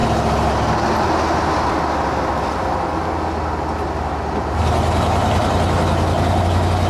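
Modern V8 in a 1967 Ford F100 pickup running on the road, its low note mixed with tyre and wind noise. It eases off a little, then gets clearly louder about five seconds in as it pulls again.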